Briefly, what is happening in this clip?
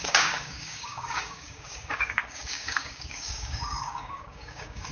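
Rustling and scraping handling noise from a handheld phone being carried, with a few sharp knocks.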